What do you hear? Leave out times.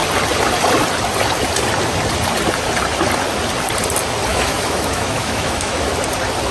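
Creek current rushing steadily over a shallow, broken-water run.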